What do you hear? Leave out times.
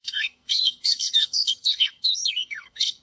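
Oriental magpie-robin.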